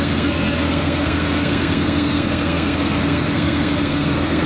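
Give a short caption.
Steady engine hum and tyre noise from inside a vehicle driving along a smooth, freshly asphalted road, with three sharp knocks spread through it.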